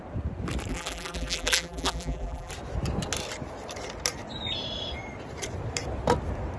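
Clicks, light knocks and rattles of a Jetboil camp stove kit being unpacked by hand: the plastic canister stand and other stove parts tipped out of the cook cup and set down on a wooden table.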